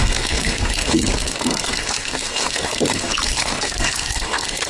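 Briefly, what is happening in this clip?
Water splashing and dripping in irregular small splashes as a hooked fish is played and brought in at the water's edge.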